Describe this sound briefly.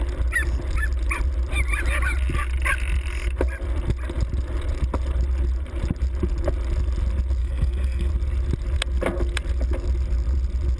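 Steady low rumble of travel noise from a camera moving along a grassy forest track.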